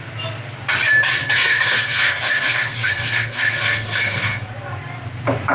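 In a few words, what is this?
kitchenware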